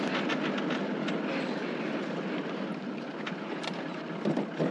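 Steady rolling and clattering noise of a 4WD towing a camper trailer on a dirt track, with a few sharp knocks about four seconds in.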